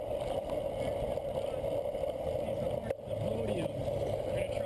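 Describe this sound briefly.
Wind and riding noise picked up by a handlebar-mounted camera on a cyclocross bike rolling over grass.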